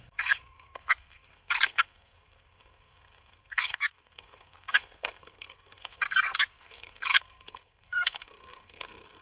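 Workbench handling of wires and plastic parts inside a TRS-80 Model 200's case, played back nine times fast: scattered short, high squeaky chirps.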